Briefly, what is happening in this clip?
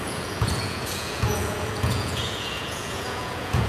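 Basketball bouncing on a hard court floor, with half a dozen irregular thuds over a steady background din and short high sneaker squeaks in between.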